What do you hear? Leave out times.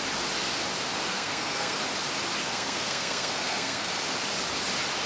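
Steady, even hiss of background noise that does not change, with no distinct events.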